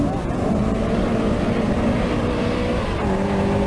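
Rally car engines running at speed as the cars come up the road, a steady engine note that drifts slightly and shifts in pitch about three seconds in.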